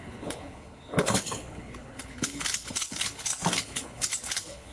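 Ratchet strap being worked by hand: irregular clusters of sharp clicks and metal clinks from the ratchet buckle and hooks as the strap is pulled.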